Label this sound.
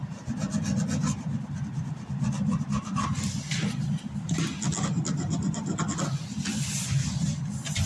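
pen on paper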